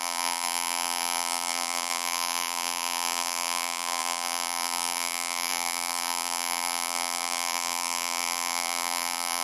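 Small handheld hair dryer running steadily on the whole, blowing air across wet alcohol ink. It makes a constant whir with a low hum under it.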